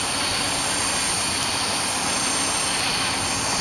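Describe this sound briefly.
EXI-450 electric 450-size RC helicopter running.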